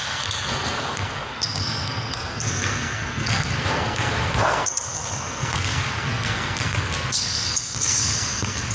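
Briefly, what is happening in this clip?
A basketball dribbled on a hardwood gym floor, repeated sharp bounces in uneven runs, with sneakers squeaking in short high chirps between them.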